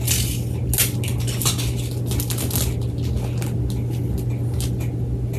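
Scattered small scratches and clicks of a marker writing a name on belongings and of the items being handled, with one sharper click about a second in.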